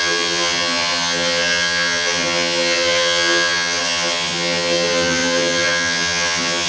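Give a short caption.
Electric hand planer running and shaving the edge of a plywood hull.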